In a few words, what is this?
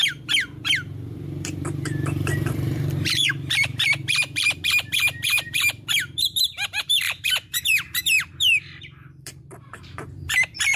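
myna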